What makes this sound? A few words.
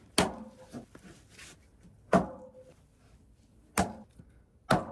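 handling objects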